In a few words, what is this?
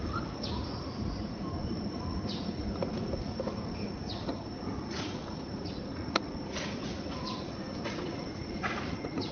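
insects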